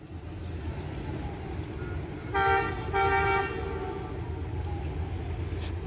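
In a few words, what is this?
train horn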